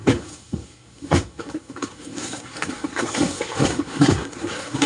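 Packaged gift boxes being handled and set down on a table: a few sharp knocks with rustling of cardboard and packaging between them, with a cluster of knocks about four seconds in.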